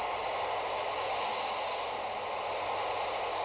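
Steady FM static hiss from a Yaesu VX-5R handheld radio with its squelch open, tuned to the AO-51 satellite downlink with no station coming through.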